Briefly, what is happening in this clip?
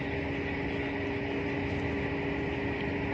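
A motor running steadily, a low even drone over a constant outdoor hiss.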